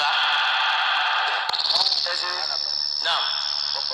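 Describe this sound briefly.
A person's voice speaking loudly and continuously, with short pauses. It sounds thin, with little bass.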